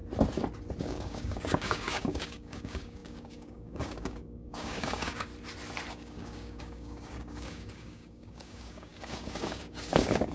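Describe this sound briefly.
Sheets of Japanese kneaded paper (momigami) rustling and crinkling as they are lifted, turned over and laid down by hand.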